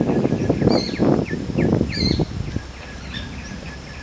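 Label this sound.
leaves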